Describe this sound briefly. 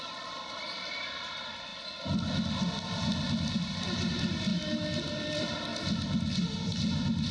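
Basketball arena crowd noise.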